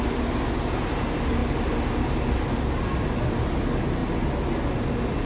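Diesel bus engine running steadily close by, a continuous low rumble under steady noise.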